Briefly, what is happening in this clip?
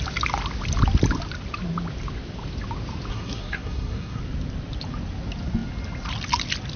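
Shallow water trickling and splashing.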